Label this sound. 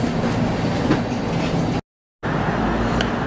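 motor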